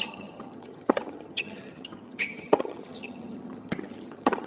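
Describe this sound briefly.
Tennis rally on a hard court: a serve.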